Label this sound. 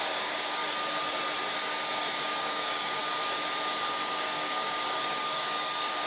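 hair dryer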